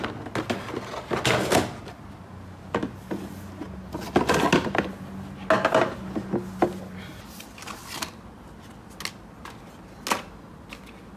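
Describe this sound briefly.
Translucent plastic storage bins being handled and filled by hand: irregular clicks, taps and knocks of plastic and of the items dropped into them.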